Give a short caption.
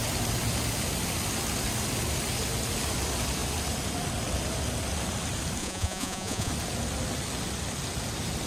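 Steady city background noise dominated by the low, even sound of road traffic, with no single distinct event.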